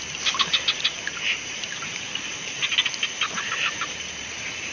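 Night insects, crickets among them: a steady high trill with short runs of quick chirps now and then.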